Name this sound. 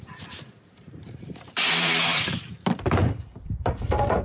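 power tool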